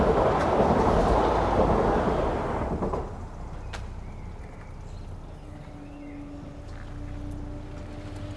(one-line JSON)
{"title": "essen, train passing - essen, railroad crossing", "description": "train passing, cars start.\nrecorded june 21st, 2008.\nproject: \"hasenbrot - a private sound diary\"", "latitude": "51.44", "longitude": "7.12", "altitude": "86", "timezone": "GMT+1"}